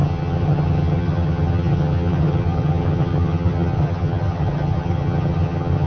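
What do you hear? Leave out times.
Motorcycle engine breathing through an Akrapovic header and the stock muffler, heard from an onboard camera while cruising at a near-constant speed.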